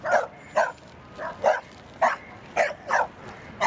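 A pit bull barking over and over: short barks about two a second, about eight in all.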